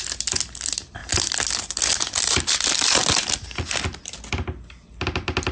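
Foil wrapper of a trading-card pack being torn open and crinkled by hand, dense crackling for about three and a half seconds, then fainter, sparser crackles as the pack is handled.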